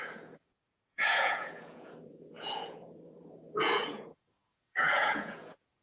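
A man breathing hard during kettlebell clean and presses: five sharp, forceful breaths, about one every second and a quarter, in time with the reps.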